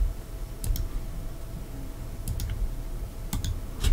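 A handful of short, sharp clicks of computer keys and buttons being pressed, several in quick pairs, over a faint steady hum.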